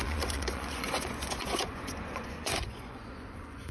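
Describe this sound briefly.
Scattered clicks and light metallic rattles of a test lamp and car wiring being handled while a wire is probed for power.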